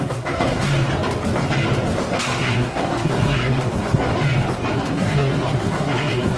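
Large horizontal De La Vergne oil engine running slowly, with a heavy beat about once a second over steady mechanical clatter.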